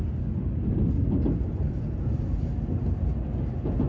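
Train running, heard from inside the carriage: a steady low rumble with a few faint clicks from the rails.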